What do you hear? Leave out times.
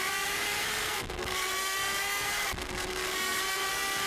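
Sport motorcycle engine heard from an onboard camera on the bike, running at a steady part-throttle note that slowly falls and rises again.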